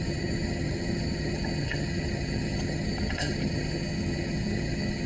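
Two small faint clicks, about one and a half seconds in and more sharply about three seconds in, from a precision screwdriver working a screw on a camera lens barrel, over a steady low hum and hiss.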